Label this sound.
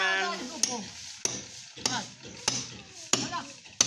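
hammer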